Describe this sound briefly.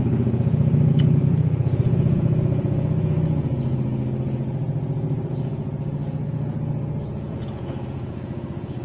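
A motor vehicle engine running with a steady low hum.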